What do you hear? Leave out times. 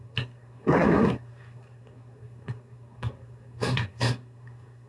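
Scattered light clicks and knocks of objects being handled and set down on a table.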